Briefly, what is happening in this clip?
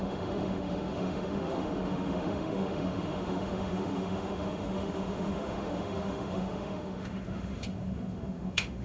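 A few metal clinks.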